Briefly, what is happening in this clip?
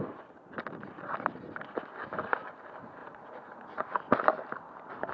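Footsteps through grass with irregular knocks and rubbing as the carried model aircraft bumps and brushes against clothing.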